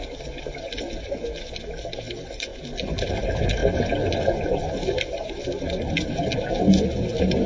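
Underwater ambient sound as picked up by a camera below the surface: a low, even rush of water with scattered faint clicks. It grows louder about two and a half seconds in.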